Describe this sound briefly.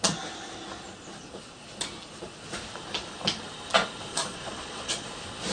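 Irregular light clicks and taps, with faint rustling, as a long sewing needle and thread are worked through a stuffed fabric hare's head by hand.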